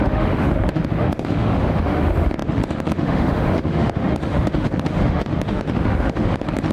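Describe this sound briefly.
Aerial fireworks shells bursting in quick succession, a dense, continuous barrage of bangs and crackle with no let-up.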